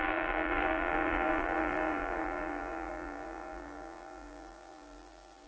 Sound effects > Other
Neural Omelette
Generic brain frying wave. Made with FL Studio.